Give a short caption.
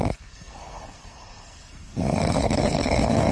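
Loud snoring.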